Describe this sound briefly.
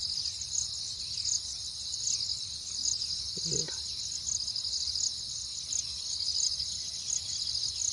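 Steady, high-pitched pulsing insect chorus.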